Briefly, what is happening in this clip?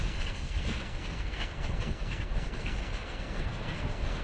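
Strong northwest wind buffeting the microphone: loud, gusty rumbling that rises and falls without a break.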